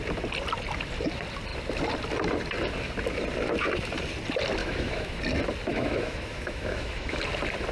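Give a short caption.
Wet set net being hauled by hand out of shallow water into a plastic tub: water splashing and dripping off the mesh.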